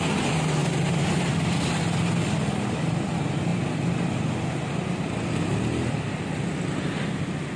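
Road traffic with a motor vehicle's engine running close by, a low hum that is strongest in the first couple of seconds and then gradually gets quieter.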